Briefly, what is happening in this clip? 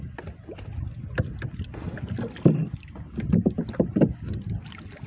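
Wind rumbling on the microphone and water sloshing around a small outrigger boat at sea, with scattered short knocks and rubbing from the boat and the fishing line being handled.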